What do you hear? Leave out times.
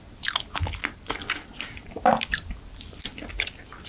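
Close-miked chewing of a soft layered strawberry chocolate cream dessert, with many sharp wet mouth clicks and a spoon scooping from its plastic cup.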